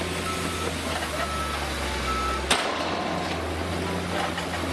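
Diesel engine of a heavy eight-wheeled dump truck running steadily while its tipper body is raised to unload sand. A high warning beeper sounds about once a second through the first half, and there is one sharp click near the middle.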